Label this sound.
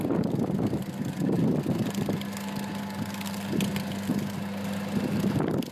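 bale spreader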